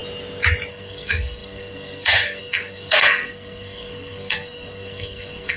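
Metal knife and spoon clicking and scraping against a stainless steel bowl while cutting steamed egg into pieces: about eight scattered clicks and short scrapes, the two loudest near the middle.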